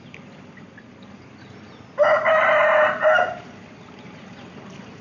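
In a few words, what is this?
animal call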